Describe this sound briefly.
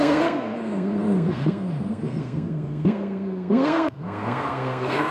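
Rally cars driven hard on a gravel stage, engines revving high and dropping again and again as they lift, brake and change gear.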